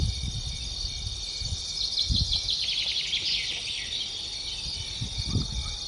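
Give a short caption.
Steady, high-pitched chorus of stridulating insects.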